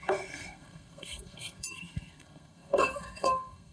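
Glass clinking: light taps early on, then two sharp clinks near the end, each with a brief ring, as the glass terrarium and its glass lid are handled.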